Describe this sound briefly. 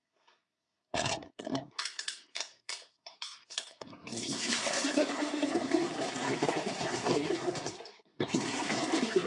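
Fiji Water poured from two plastic bottles at once into a tall glass, in three long pours, the pitch rising as the glass fills. Before the pouring, a run of sharp clicks and crackles.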